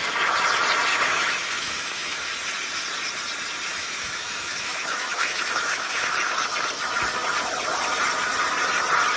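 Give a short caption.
CNC plasma torch cutting steel plate: the plasma arc and its air jet make a steady crackling hiss.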